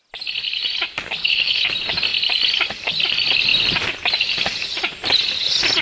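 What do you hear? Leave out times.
After a moment of silence, birds call with high, rapid chirping in repeated short bursts.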